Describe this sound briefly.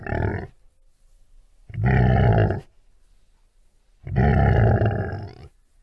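A large wild animal calling repeatedly.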